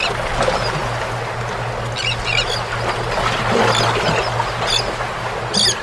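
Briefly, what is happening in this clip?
Water lapping and kayak paddle strokes splashing among concrete pier pilings, with seabird calls from birds perched on the beams.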